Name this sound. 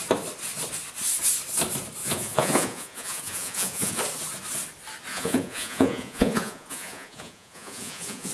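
trigger sprayer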